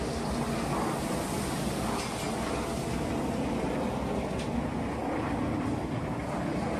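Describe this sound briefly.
Mobile concrete mixer pump machine running steadily, a continuous mechanical noise with a low hum.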